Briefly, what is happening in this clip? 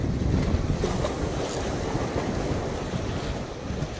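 Wind buffeting the microphone over sea waves washing and splashing against the concrete blocks of a breakwater, steady throughout.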